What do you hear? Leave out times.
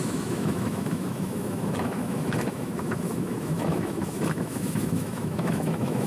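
Automatic car wash cloth strips and brushes scrubbing and slapping over the windshield and car body, with water spray, heard from inside the car's cabin.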